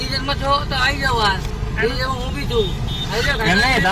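Men's voices speaking back and forth over a steady low rumble of street traffic.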